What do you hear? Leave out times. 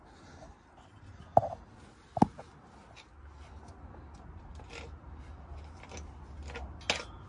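Handling sounds from hands working under a car at the transfer box's filler hole: a few sharp clicks and knocks.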